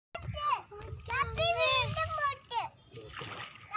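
Children's high voices chattering excitedly, with an oar splashing in the river water shortly before the end.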